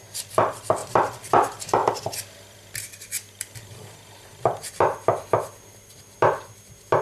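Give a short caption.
Sharp knife cutting through vanilla sponge cake around a metal heart-shaped cutter, the blade scraping and knocking against the cutter's edge. The cuts come as short strokes in irregular bunches, with brief pauses between.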